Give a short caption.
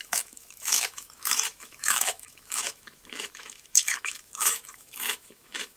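Close-miked chewing of a bite of raw cucumber.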